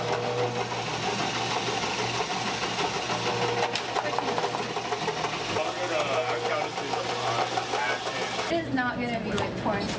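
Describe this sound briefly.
Electric shave ice machine running: a steady motor hum with the scraping of the blade shaving a block of ice, amid people talking.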